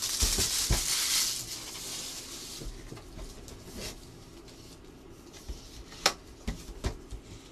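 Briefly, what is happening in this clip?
Hands handling trading-card packaging: crinkly rustling of wrapper and plastic in two longer stretches, among scattered taps and clicks on the table.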